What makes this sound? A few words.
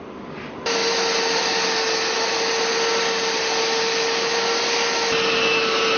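circular saw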